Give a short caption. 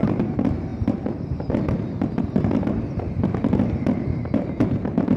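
Aerial fireworks display.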